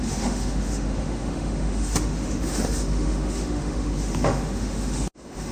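Steady low hum of kitchen equipment with a few light knocks from a metal mesh pizza screen being handled. The sound cuts out for a moment near the end.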